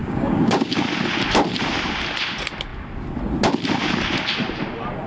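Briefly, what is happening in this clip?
Gunshots outdoors.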